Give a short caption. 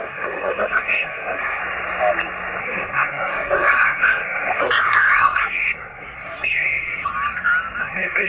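Xiegu X6100 transceiver's speaker receiving the busy 40 m band: hiss and garbled single-sideband voices sliding in and out of tune as the dial is turned.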